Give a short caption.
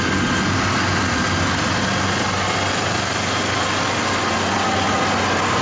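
Engine of a small tracked rice transporter running at full throttle as it crawls across the harvested paddy: a loud, steady engine drone.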